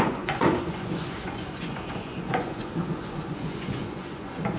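Silicone cover being pressed by hand into the frame of a sublimation heat press's vacuum plate: two sharp knocks within the first second, then a few softer taps of fingers on the rubber and frame.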